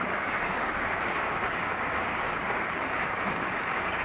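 Studio audience applauding steadily, a sustained even clapping that greets a correct guess.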